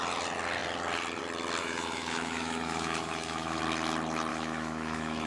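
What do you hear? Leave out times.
Single-engine propeller light aircraft climbing out.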